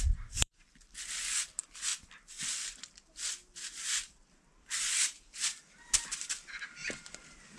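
Straw broom sweeping concrete steps in short, scratchy strokes, roughly two a second with a few pauses. A brief low rumble at the very start cuts off abruptly.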